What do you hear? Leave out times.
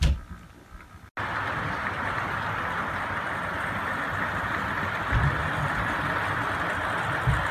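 Model freight train running on the layout's track: a steady rolling rumble of wheels on rail.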